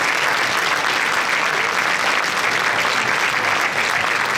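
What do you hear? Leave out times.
Audience applauding steadily.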